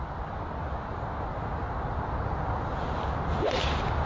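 A golf iron strikes a ball off the tee: one sharp crack near the end, over a steady low rumble.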